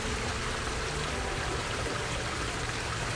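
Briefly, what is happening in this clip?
Shallow stream running over mossy rocks: a steady, faint babble of flowing water.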